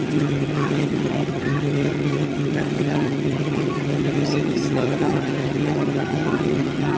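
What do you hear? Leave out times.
Steady cabin noise of an Airbus A320-family jet airliner on its approach, the engines and rushing air heard from a window seat as a constant deep rumble. Indistinct passenger voices murmur faintly over it.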